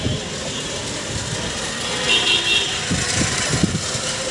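Busy street traffic heard from a moving cycle rickshaw, with a vehicle horn honking briefly about two and a half seconds in and again near the end.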